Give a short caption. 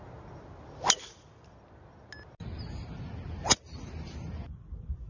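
Golf drivers striking balls off the tee.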